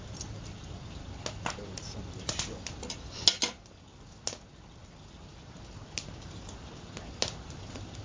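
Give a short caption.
Irregular sharp clicks and clinks over a low rumble: a metal wing corkscrew and a glass wine bottle being handled as the cork is drawn and worked off, with a wood fire crackling.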